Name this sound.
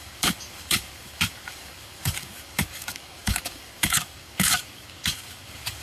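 knocks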